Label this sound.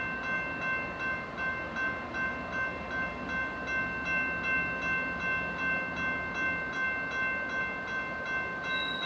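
crossing bell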